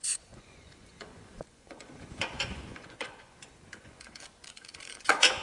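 Ratchet wrench with a 17 mm socket clicking in short, irregular runs as it tightens the nut back down on the go-kart's steering shaft, with a denser, louder run of clicks near the end.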